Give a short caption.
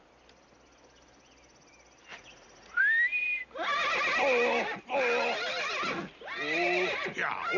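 A few short whistled notes stepping upward in pitch.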